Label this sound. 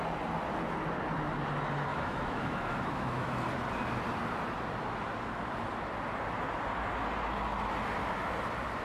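traffic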